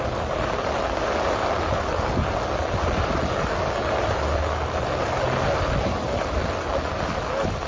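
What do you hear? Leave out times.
Steady heavy rain, with gusts of wind rumbling on the microphone now and then.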